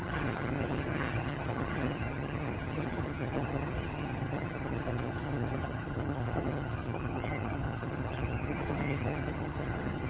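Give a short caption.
Electric commuter train running along the line, heard from inside the front car: a steady low rumble with a few clicks from the wheels passing over rail joints.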